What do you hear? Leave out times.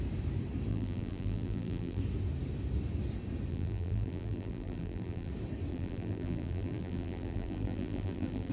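Mixed freight train of tank cars and boxcars rolling steadily past: a continuous low rumble with the clickety-clack of wheels over rail joints.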